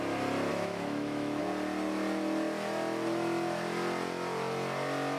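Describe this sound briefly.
A 427-cubic-inch LS3 V8 crate engine runs at full throttle on an engine dynamometer, pulling from about 3,000 rpm up toward 6,000 rpm.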